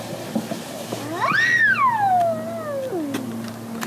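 One long, high-pitched whine from a young child, lasting about two seconds: it rises quickly and then slides steadily down in pitch.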